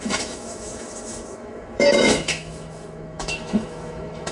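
Fingers rubbing olive oil around the inside of a stainless steel mixing bowl, with one loud metallic clang of the bowl about one and a half seconds in, then a few light taps.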